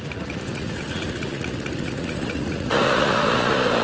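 A crowd of motorcycles idling together, a low steady engine rumble with faint regular ticking. About three seconds in it cuts abruptly to a single motorcycle riding at speed on a highway, its engine running steadily and louder.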